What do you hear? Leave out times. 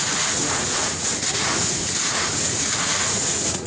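Gritty sand shapes being squeezed and crumbled in the hands, a continuous dense crunching and crackling with grains trickling, played back sped up.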